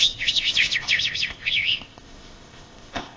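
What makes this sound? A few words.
northern cardinal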